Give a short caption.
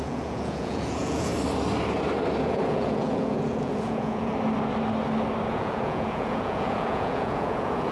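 Steady engine-like rumble of vehicle traffic, with faint held hums over it.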